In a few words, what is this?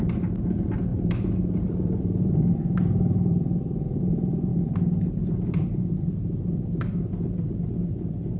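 refrigerator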